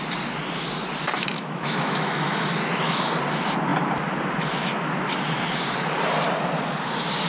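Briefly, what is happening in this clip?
Aerosol spray-paint can hissing in several long bursts with short breaks, the hiss wavering as the nozzle sweeps along the wall.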